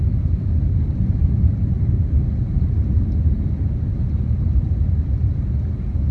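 Continuous low rumble of distant thunder, steady with no separate claps, like a freight train going by.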